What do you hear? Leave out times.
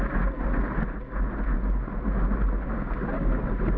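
Water rushing and splashing against a surfboard as it is paddled into a wave and ridden, heard from a camera fixed to the board's nose.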